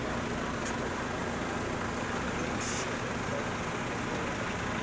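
Scania truck's diesel engine running steadily as the cab-chassis rolls slowly past, with a short hiss of air about three seconds in.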